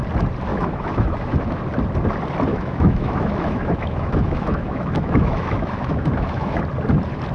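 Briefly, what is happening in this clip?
Motorized Vibe Yellowfin 100 kayak under way: water rushing and splashing along the hull over a low steady motor hum, with wind buffeting the microphone.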